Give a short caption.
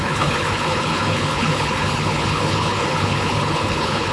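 Steady hum and hiss of a running fan.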